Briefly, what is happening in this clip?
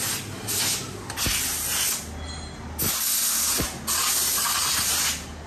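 Handheld air blow gun hissing in about a dozen short blasts of compressed air, cleaning an aluminium motorcycle wheel hub, with a few sharp knocks in between.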